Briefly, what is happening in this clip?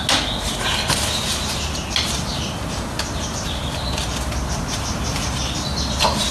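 Light clicks and knocks of gloved hands and parts being handled in a car's engine bay.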